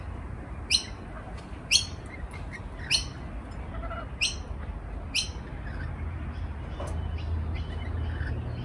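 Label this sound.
lorikeet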